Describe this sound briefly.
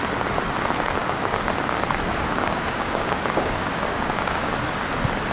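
Steady rain falling and splashing on hard surfaces, an even hiss dotted with many small drop ticks.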